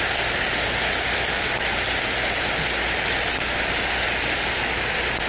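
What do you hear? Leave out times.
Vinyl record surface noise: steady hiss and crackle from the groove.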